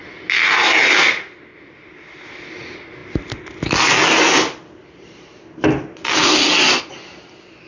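Iwan Simonis pool table cloth being ripped by hand into a 6-inch rail strip. There are three loud tearing rips of under a second each, about a half, three and a half and six seconds in, with a brief short rip just before the last.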